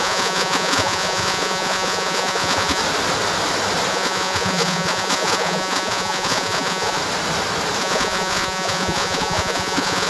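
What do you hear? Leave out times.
Steady, even rushing background noise that keeps on unchanged.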